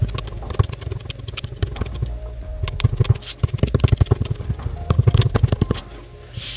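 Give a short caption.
Kneaded eraser and fingertips rubbing and dabbing pencil lines off drawing paper on a table.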